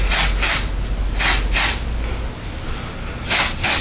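A pump spray bottle of hair oil misting, seven short sprays in quick groups of three, then two, then two.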